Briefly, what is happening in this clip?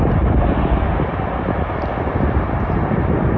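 Wind buffeting the microphone: a low, uneven rush of noise that surges in gusts, with no clear tone.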